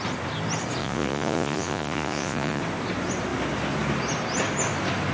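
Small birds chirping in short, high calls over the faint, steady hum of an approaching vintage Brill railcar, which slowly grows louder.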